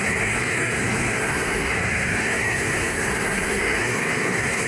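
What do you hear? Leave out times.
TIG welding arc at about 140 amps running a cap bead on Monel 400 (nickel-copper alloy) pipe: a steady hiss with a faint hum under it.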